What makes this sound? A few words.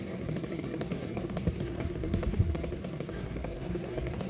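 chainsaw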